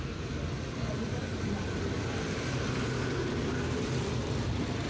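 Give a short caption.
Steady low rumble of road traffic, with faint voices in the background.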